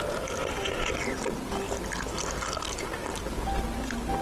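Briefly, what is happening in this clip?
Close-up mouth sounds of biting and chewing sempol, fried chicken skewers coated in spicy sauce: irregular wet smacks and soft clicks.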